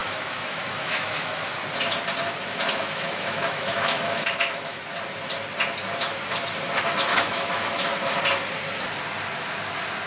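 Kitchen background: a steady rushing noise with irregular light clinks and knocks of utensils, from about half a second in until shortly before the end.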